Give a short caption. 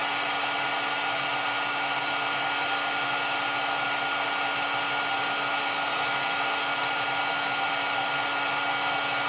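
Electric heat gun running steadily, its fan blowing with a constant motor hum, heating a heat-shrink butt connector so the tubing shrinks onto the wire.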